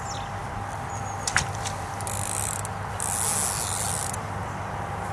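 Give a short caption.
Steady low outdoor hum with faint bird chirps, and a few sharp clicks from a fishing rod and reel being handled.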